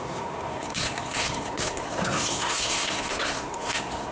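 Paper and card being handled on a cutting mat: rustling, with a few sharp taps and clicks starting about a second in.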